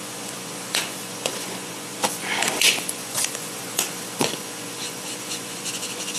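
A handful of sharp plastic clicks as Copic alcohol markers are picked up and set down and a cap is pulled off, the loudest click about two and a half seconds in.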